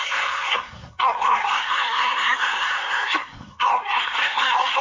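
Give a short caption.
A pug howling.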